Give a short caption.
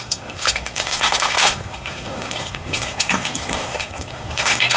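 Foil wrapper of a Pokémon card booster pack being torn open and crinkled by hand, in irregular rustling bursts.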